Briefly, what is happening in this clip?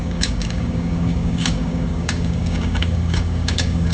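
Metal tweezers clicking and tapping against a phone's metal frame: about a dozen short, sharp clicks at an uneven pace. A low, steady hum runs underneath.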